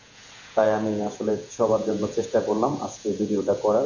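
A man speaks from about a second in. Under his voice is a steady hiss of water spraying from a garden hose onto a concrete tank floor.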